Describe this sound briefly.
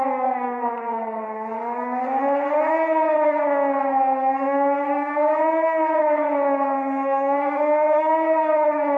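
Civil defense warning siren winding up to pitch.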